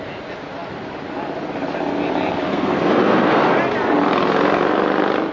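A motor vehicle passing close by, its engine and tyre noise building over a few seconds, loudest in the middle, then dropping away about five and a half seconds in.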